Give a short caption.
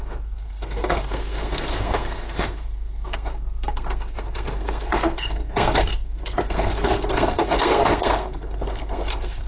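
Plastic casing panels of a Canon MF216n laser multifunction printer being pried loose and handled: irregular plastic clicks, snaps and knocks.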